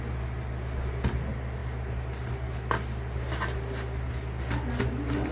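Scattered light clicks and taps of kitchen handling over a steady low hum.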